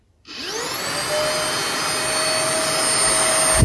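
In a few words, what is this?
vacuum cleaner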